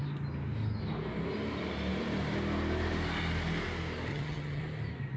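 A motor vehicle passing by, its engine noise swelling to a peak about halfway through and then fading.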